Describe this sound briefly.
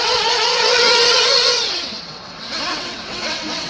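Small nitro glow engines of 1/8-scale radio-controlled off-road buggies (a Losi and a Kyosho MP9 Inferno) racing round a dirt track, their high whine rising and falling in pitch as the throttle is worked.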